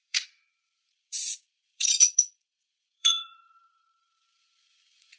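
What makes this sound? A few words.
beer pouring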